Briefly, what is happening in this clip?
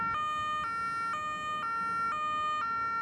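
Police van's two-tone siren, a high and a low tone alternating steadily.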